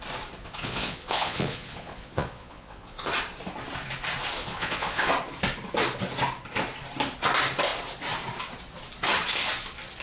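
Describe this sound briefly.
Hockey card boxes and foil pack wrappers being handled and torn open.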